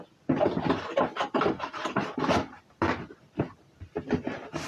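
Cardboard and paper packaging being handled: a quick run of knocks, taps and scrapes, with a hissing rustle near the end.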